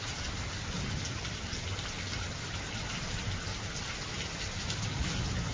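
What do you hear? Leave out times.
Waterfall pouring: a steady rush of falling water with a low rumble underneath.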